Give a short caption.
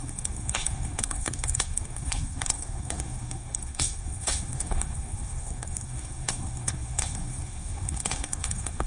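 Campfire of small sticks crackling.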